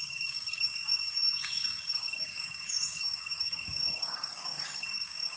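Insects droning steadily in a high, even tone that holds without a break, with a faint short rising chirp about two and a half seconds in.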